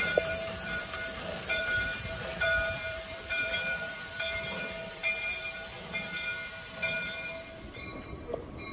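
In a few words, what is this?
bell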